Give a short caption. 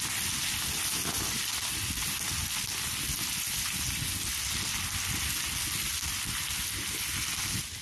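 Beefsteak and tomato slices sizzling on a flat, fire-heated stone slab, a steady frying hiss.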